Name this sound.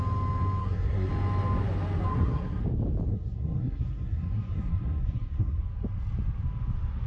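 farm machinery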